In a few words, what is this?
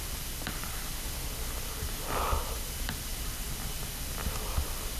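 mouse click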